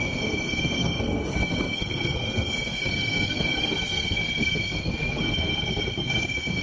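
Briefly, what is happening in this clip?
Wheels of a train of old 'rybák' passenger coaches rolling and squealing on the rails. A steady high squeal sits over the rumble of the running gear, heard from an open coach window.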